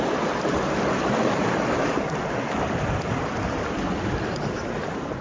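Steady rushing of flowing water, like a stream running under a footbridge. It starts suddenly, stays even and loud, and eases off near the end, with faint footsteps under it.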